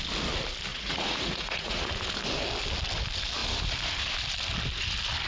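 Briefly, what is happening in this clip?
Wind buffeting a body-worn camera's microphone as a mountain runner moves, with irregular crunching footsteps on rocky ground.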